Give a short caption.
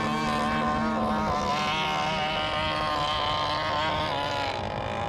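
Several radio-controlled racing boats' small engines running together on the water, their high-pitched buzz wavering in pitch as the boats throttle and turn.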